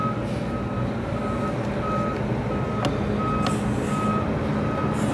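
A vehicle's reversing alarm beeping evenly, about three beeps every two seconds, over a steady low hum. Two sharp clicks come a little past the middle.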